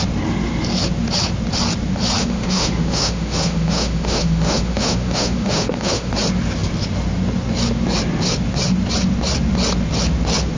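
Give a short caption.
A hand nail file rasping back and forth in short, light strokes across a thumbnail, blending the edge of the hard gel into the natural nail.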